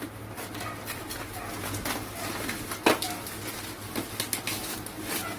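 Plastic bubble wrap and packaging crinkling and crackling as it is handled, a quick irregular run of sharp crackles, with a low steady hum underneath.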